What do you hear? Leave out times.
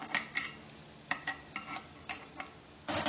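Small hammer tapping a flathead chisel, metal on metal, in about six quick runs of rapid light strikes with a few lighter scattered taps between, driving a snap ring around its groove on an air pump's clutch hub to make sure it is fully seated.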